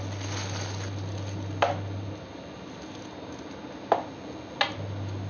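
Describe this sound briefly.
Clear plastic bag crinkling and rustling as a plush toy cactus is slid out and unwrapped by hand, with a few sharp clicks and taps. A low steady hum stops and starts in long stretches underneath.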